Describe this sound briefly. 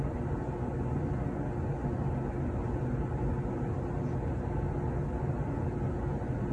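Steady low machine hum with several faint steady tones over a light hiss: room and equipment noise.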